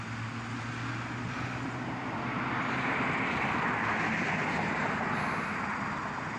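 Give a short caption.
Road traffic noise.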